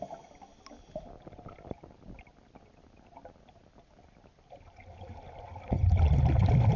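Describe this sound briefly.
Scuba regulator exhaust bubbles heard underwater.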